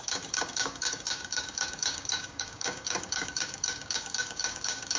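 Metal spoon stirring in a ceramic mug, clinking against its sides in a quick, even rhythm of about six clinks a second with a light ring, stopping near the end.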